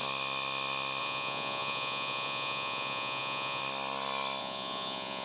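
Mini 12V cordless tyre-inflator compressor running at full speed, a steady loud motor-and-piston drone with air hissing hard out of its open hose. It winds down and stops near the end.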